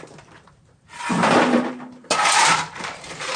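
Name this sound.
shovel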